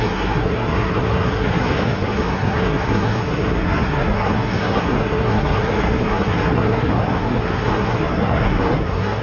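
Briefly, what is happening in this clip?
Snowmobile engine running at a steady cruising speed under a constant rush of travel noise, its tone creeping slowly upward as the sled gains a little speed.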